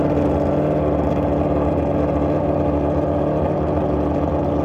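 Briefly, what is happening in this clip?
Suzuki Hayabusa drag bike's inline-four engine: a few throttle blips.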